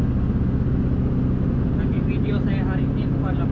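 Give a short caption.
Scania truck's diesel engine droning steadily inside the cab while driving on the road.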